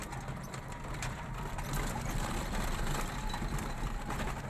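Vehicle engine running at low speed, with scattered rattles and knocks as the vehicle jolts over a rutted, mud-caked dirt road.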